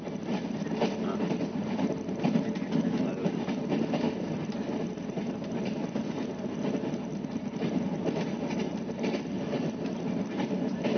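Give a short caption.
Passenger train running at speed, heard from inside the coach: a steady rumble of wheels on the track, with frequent clicks and rattles throughout.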